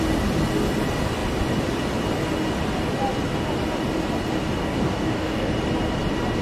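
Passenger multiple-unit train moving slowly along the far platform, a steady rumble with a faint constant hum over the station's background noise.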